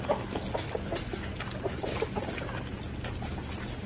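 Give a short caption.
Litter of three-week-old American Bully puppies lapping and slurping wet puppy mush from a tray: many small wet smacks and clicks, with a low steady hum underneath.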